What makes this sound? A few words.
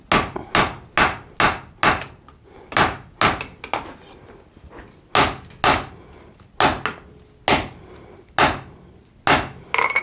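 hammer on anvil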